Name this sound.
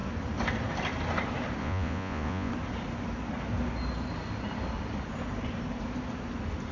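city ambience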